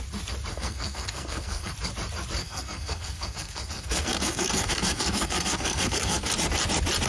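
Hand saw cutting through a tree branch in quick, even back-and-forth strokes, the strokes growing louder and harsher about four seconds in as the blade bites deeper.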